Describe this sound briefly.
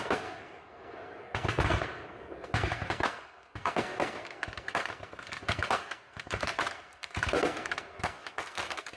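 Aerial fireworks going off.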